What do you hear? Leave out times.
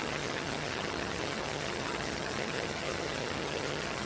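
Heavy rain falling steadily on leaves and wet surfaces, with water pouring off a roof edge.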